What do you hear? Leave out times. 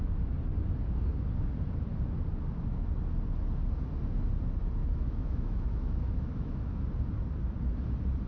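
Steady low rumble of outdoor background noise.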